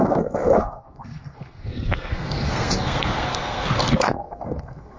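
Sea waves washing over an action camera held at the water's surface: loud splashing and rushing water, twice turning muffled and dull as the camera goes under.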